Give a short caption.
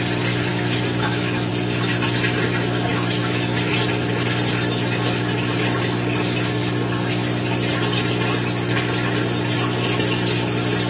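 Water pouring steadily from a bucket into a partly filled aquarium, splashing as it is slowed by a hand over the gravel bed, with a steady low electrical hum underneath.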